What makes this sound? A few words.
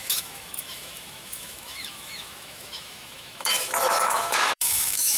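stirring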